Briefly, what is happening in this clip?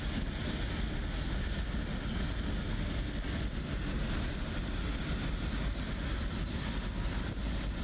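Freight train rolling steadily across a steel deck girder bridge, the cars passing in a continuous rumble, with wind buffeting the microphone.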